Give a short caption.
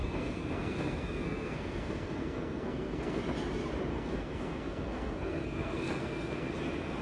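New York City subway train running through an underground station, a continuous loud rumble of wheels on rails with clicks over the rail joints. A high steady whine comes in and out over it.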